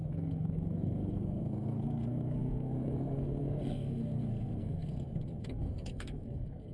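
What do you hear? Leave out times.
Subaru Impreza WRX's turbocharged flat-four heard from inside the cabin while driven hard, its note rising and falling again and again with throttle and braking.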